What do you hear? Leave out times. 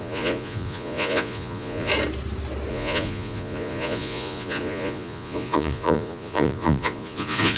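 A drill running at a steady pitch while a small part is drilled through on a wood block, with many irregular clicks and knocks from the part and tools being handled.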